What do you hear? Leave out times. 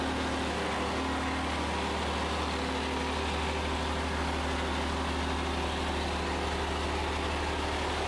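Dodge Ram's Cummins diesel engine idling steadily.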